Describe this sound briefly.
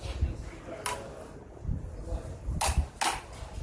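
Steel sparring blades of a rapier and a jian striking together: about six sharp clinks scattered through.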